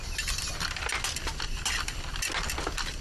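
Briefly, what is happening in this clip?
Swords being lowered.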